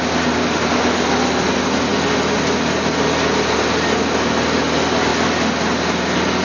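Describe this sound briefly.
Alfa Romeo 155 Turbo race car's engine running steadily at low revs as the car rolls slowly, heard from inside the stripped cabin.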